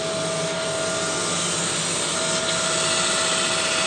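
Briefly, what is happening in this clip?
Crankshaft grinding machine running, its grinding wheel hissing steadily against a crankshaft main bearing journal on a final left-right pass of the table, taken so the journal does not end up barrel-shaped.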